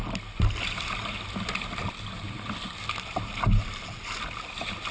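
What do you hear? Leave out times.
Water sloshing and splashing against the hull of a sea kayak being paddled through choppy water, with a few sharp knocks.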